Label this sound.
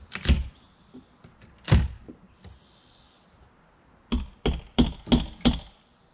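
hammer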